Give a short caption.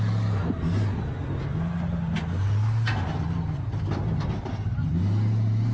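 Ford F-450 dually's Power Stroke diesel engine revving up and dropping back again and again as the truck crawls up a rock course under load. Scattered sharp pops and knocks come through, which the owner puts down to a broken sway bar bushing.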